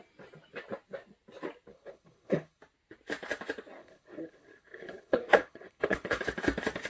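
Rapid tapping and clicking of hard objects, with a fast even run of about seven taps a second for roughly two seconds near the end.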